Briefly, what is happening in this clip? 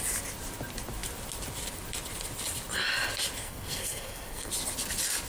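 Paper pages of a thick handmade journal rustling and flicking as they are turned and handled.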